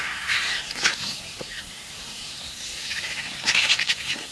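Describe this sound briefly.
A flock of White-backed Vultures squabbling over a carcass.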